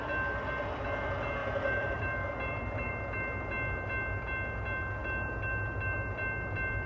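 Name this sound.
crossing bell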